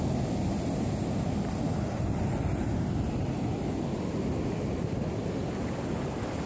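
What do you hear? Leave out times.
Ocean surf breaking and foamy wash running over the sand in a steady rush, with wind rumbling on the microphone.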